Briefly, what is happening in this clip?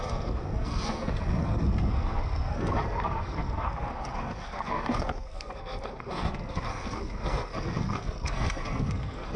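Mountain bike descending a rocky dirt trail at speed: tyres crunching over dirt and stones, with the bike rattling and knocking over bumps and rocks.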